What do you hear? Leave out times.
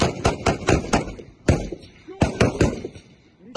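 Several rifles fire single shots at an uneven pace from a firing line.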